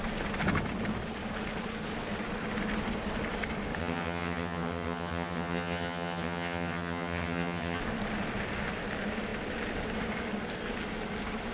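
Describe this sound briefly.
Wind rushing over the microphone and tyres rolling over gravel as a mountain bike descends a dirt road at speed, with a steady low hum under the noise.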